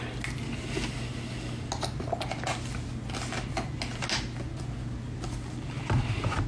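Scattered light clicks and taps from handling close to a phone's microphone, over a low steady hum, with a heavier knock about six seconds in.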